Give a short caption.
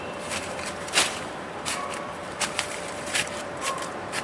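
Small metal garden trowel digging and scraping in soil: a string of short irregular scrapes and knocks.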